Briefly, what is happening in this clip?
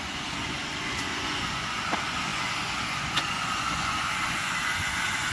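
Steady motor-vehicle noise.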